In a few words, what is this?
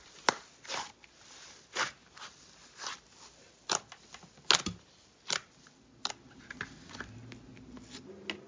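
slime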